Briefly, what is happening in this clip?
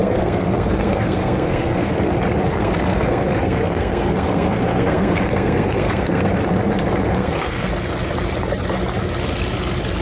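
Cornmeal-dredged pompano fillets deep-frying in a pot of hot oil.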